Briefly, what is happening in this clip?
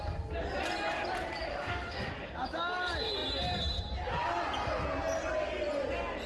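Indoor volleyball rally sounds in an echoing gym: the ball being struck and thudding, with players' and spectators' voices shouting and calling throughout.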